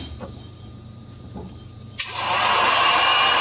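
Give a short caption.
A low hum with a few faint knocks.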